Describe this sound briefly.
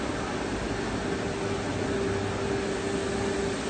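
Hanger-type shot blasting machine running: a steady machine hum and hiss.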